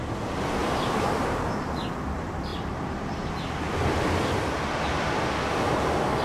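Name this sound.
waves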